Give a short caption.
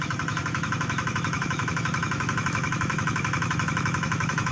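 Kubota RD85 single-cylinder diesel engine of a two-wheel hand tractor running steadily under load while pulling a plow through mud, a fast even chugging beat.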